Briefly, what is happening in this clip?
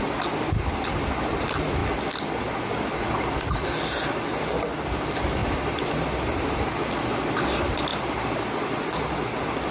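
A person chewing steamed pork momo dumplings, with scattered wet clicks and smacks of the mouth, over a steady background hiss.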